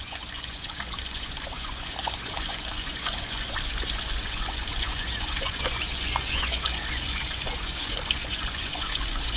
Mont-Saint-Guibert, Belgique - Rain on the nettles
We are in an abandoned farm. A constant rain is falling since this morning. A dismantled gutter dribble on the nettles.
Mont-Saint-Guibert, Belgium, 22 May 2016, 21:00